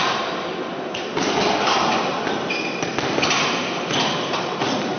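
Boxing gloves punching a heavy bag: several thuds at uneven intervals over steady background noise.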